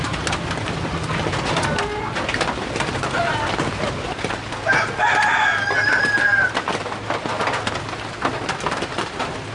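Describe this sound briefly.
Birds calling.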